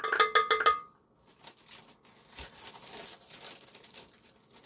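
A quick run of about eight clinks with a ringing tone as a measuring cup is knocked against the rim of a glass stand-mixer bowl, over in about a second. It is followed by fainter crinkling of the plastic biscuit-mix bag.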